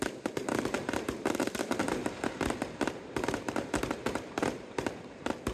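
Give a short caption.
Fireworks display going off in a dense, unbroken barrage of bangs and crackling as aerial shells burst.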